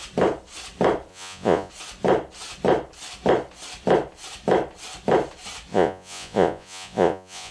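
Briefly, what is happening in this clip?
Soba-kiri knife cutting folded buckwheat noodle dough, each stroke sliding down through the layers and knocking onto the wooden cutting board.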